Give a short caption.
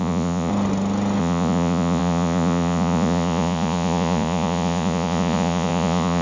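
Yard Machines push mower's small engine, warm, started without priming.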